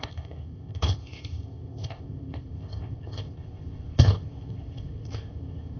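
A few light clicks and taps of small die-cast toy cars being handled and set on a display stand, the loudest about three and a half seconds in, over a low steady hum.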